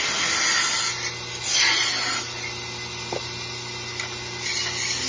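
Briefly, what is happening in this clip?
Wood lathe spinning a wooden goblet blank while a hand-held turning tool cuts into it, scraping in repeated bursts that start and stop.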